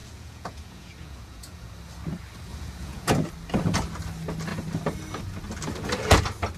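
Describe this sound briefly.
Several sharp knocks and thumps over a steady low hum.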